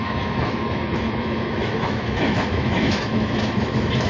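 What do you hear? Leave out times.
LHB passenger coaches rolling slowly past a station platform: a steady rumble of wheels on rail.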